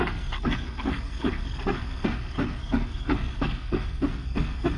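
Toy steam locomotive running on its track with its steam-engine chuffing sound, about three even chuffs a second over a steady low hum.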